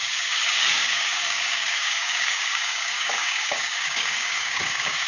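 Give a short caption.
Whole tilapia frying in hot oil in an aluminium wok.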